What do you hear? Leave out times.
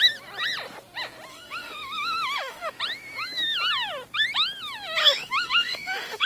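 Newborn Shih tzu-Bichon puppies, four days old, squeaking and crying in many short, high calls that each rise and fall in pitch, several overlapping at once.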